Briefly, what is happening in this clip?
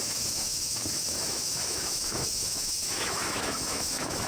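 A dense, unbroken chorus of summer cicadas, steady and high-pitched. A few rustles and footsteps on the forest floor come through underneath.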